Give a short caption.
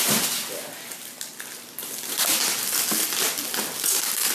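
Thin clear plastic disposable gloves crinkling as they are handled and pulled onto the hands.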